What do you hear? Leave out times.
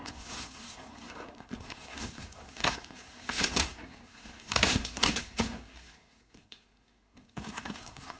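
Corrugated cardboard shipping carton being torn open by hand: irregular bursts of ripping, crinkling and scraping cardboard.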